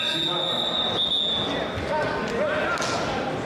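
Ambience of a busy wrestling hall: distant voices and chatter with a few dull thuds. A long, steady high-pitched tone runs from the start for about two and a half seconds.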